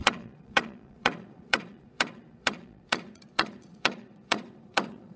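Copper hammer striking a steel pin on a steam locomotive's eccentric rod, eleven sharp metallic blows at an even pace of about two a second, each ringing briefly. The blows are driving out a stuck pin.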